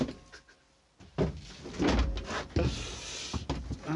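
Handling noise in a small vehicle's cab as the seat is moved: a sharp click, then a run of clunks and knocks and a short scraping rustle.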